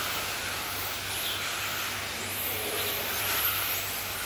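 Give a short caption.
Electric radio-controlled race cars with modified brushless motors lapping a track: a high-pitched whine that rises and falls over and over as the cars accelerate and brake. A steady low hum runs underneath.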